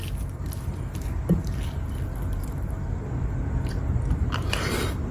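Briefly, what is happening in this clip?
Close-up eating sounds: chewing a mouthful of japchae rice (glass noodles and rice).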